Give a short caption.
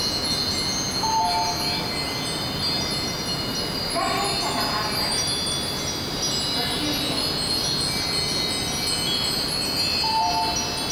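Nambu cast-iron wind chimes ringing in the breeze.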